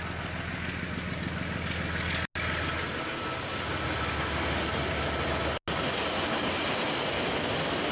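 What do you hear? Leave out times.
KiwiRail diesel train approaching.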